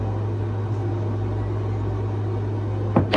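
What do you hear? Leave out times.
Window air conditioner running with a steady hum.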